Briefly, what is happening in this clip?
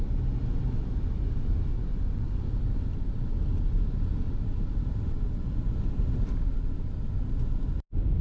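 A car being driven, its road and engine noise a steady low rumble.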